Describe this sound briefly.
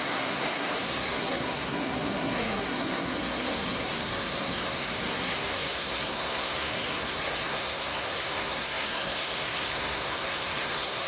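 Saab 340B's two General Electric CT7 turboprop engines shutting down.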